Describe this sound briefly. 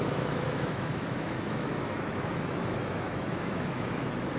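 Passenger train shunting slowly, with the steady low rumble of its diesel locomotive and the rolling coaches.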